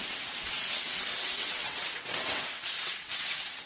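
Aluminium foil being pulled off its roll and handled, a crinkling rustle with a few sharper crackles.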